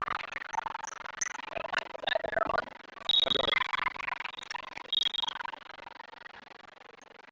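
Gym ambience of players and spectators calling out between rallies of a volleyball match, with a short, loud referee's whistle blast about three seconds in and a shorter high blast about two seconds later.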